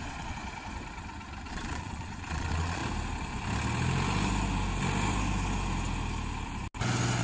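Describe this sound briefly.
Compact farm tractor's diesel engine working hard, hauling a heavily loaded trolley through deep mud.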